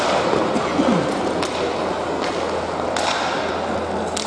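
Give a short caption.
Hockey play on a rink: a steady scraping wash with many sharp clacks and thuds scattered through it.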